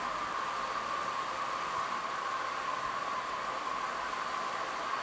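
Steady hiss with a constant high-pitched hum underneath, even and unchanging: continuous background noise.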